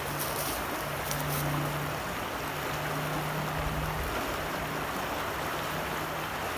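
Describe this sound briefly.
Fast, rough river water rushing steadily.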